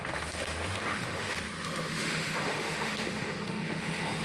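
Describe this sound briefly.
Off-road 4x4's engine running low and steady as it crawls through dense undergrowth, with scattered snaps and scrapes of brush against the vehicle.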